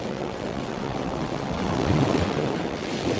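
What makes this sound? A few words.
wind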